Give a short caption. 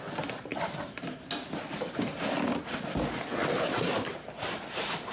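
Cardboard box and foam packing rustling and scraping as a desktop computer case is pushed out of its box.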